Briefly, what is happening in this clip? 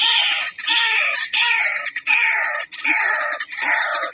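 White-breasted waterhen calls.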